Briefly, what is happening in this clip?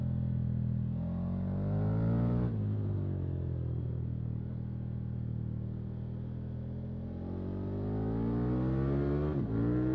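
KTM 1290 Super Duke R's 1301 cc V-twin through its stock exhaust, revving up and shifting up again and again, with a short break in the engine note at each gear change.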